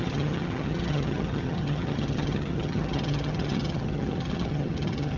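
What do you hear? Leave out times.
Boeing 777 taking off, heard from inside the cabin: a loud, steady rumble of the engines at takeoff power and the jet rolling and lifting off, with a thin steady tone running through it.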